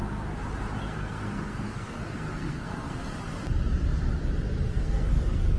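Street ambience of road traffic, a low steady rumble that gets louder about three and a half seconds in.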